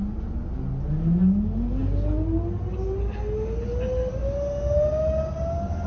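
A city bus's ZF Ecomat automatic transmission whining as the bus accelerates, a single loud whine that drops in pitch about a second in and then climbs steadily higher, over the low rumble of the engine, heard from inside the passenger cabin.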